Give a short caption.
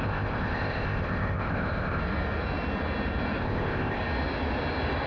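Antonov An-124-100's four D-18T turbofans running at taxi power.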